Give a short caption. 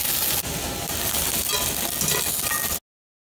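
Chopped chicken sizzling in a hot frying pan while a spatula stirs and scrapes it, with repeated clicks and scrapes of the utensil against the pan.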